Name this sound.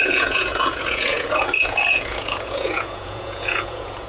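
hand mixer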